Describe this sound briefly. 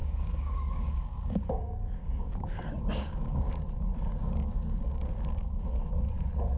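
Steady low rumble of wind and riding noise on the microphone of a camera carried on a racing bicycle.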